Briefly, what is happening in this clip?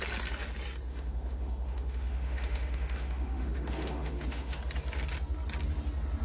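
Small plastic zip-lock tobacco sample bag being handled, opened and held to the nose, crinkling and clicking in short spells several times over a steady low hum.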